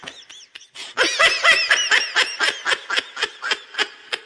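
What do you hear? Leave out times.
Children laughing hard in rapid, repeated bursts.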